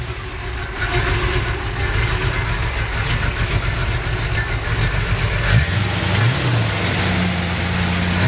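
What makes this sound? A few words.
car engine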